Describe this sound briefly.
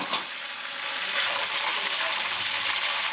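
Whole chicken frying in hot oil and its own juices in a large aluminium pot.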